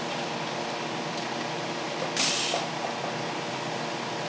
Sound effects > Vehicles
VEHCnst Street Construction Cement Mixer Truck Air Brake Usi Pro AB RambleRecordings 002
This is the sound of a cement mixer after parking to pour cement for street repair. This was recorded in downtown Kansas City, Missouri in early September around 13:00h. This was recorded on a Sony PCM A-10. My mics are a pair of Uši Pros, mounted on a stereo bar in an AB configuration on a small tripod. The mics were placed in an open window facing the street where some road construction was happening. The audio was lightly processed in Logic Pro, The weather was in the low 20s celsius, dry, and clear.